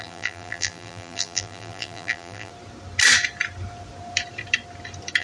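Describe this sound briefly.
Small plastic clicks, taps and snaps from handling a model train passenger coach as it is taken apart, its body and underframe pieces knocking together.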